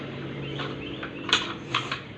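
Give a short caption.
Steel wrench clicking and tapping against the motorcycle engine's bolts as they are worked loose, a handful of short sharp clicks over a steady low hum.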